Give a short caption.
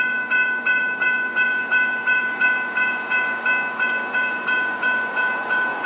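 Railroad grade-crossing warning bell ringing in rapid, evenly spaced strokes.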